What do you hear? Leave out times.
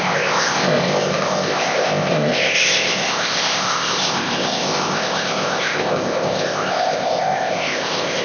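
Engines of several 140 PS stock cars racing on a dirt track. They run hard at full revs, and their pitch keeps rising and falling as the drivers lift, slide and accelerate through the turns.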